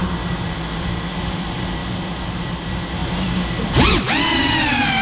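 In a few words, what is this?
drone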